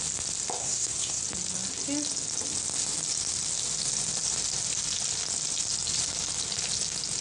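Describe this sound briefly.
Ghee sizzling steadily under an onion paratha on a hot tawa; the sizzle starts suddenly as the paratha is turned over onto the ghee. Now and then a wooden spatula clicks and scrapes on the griddle.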